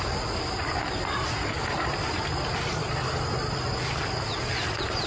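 Outdoor field ambience: a steady high-pitched insect drone, with scattered brief rustles of footsteps through tall grass and a quick run of short falling chirps near the end.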